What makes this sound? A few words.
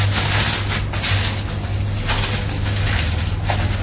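aluminium foil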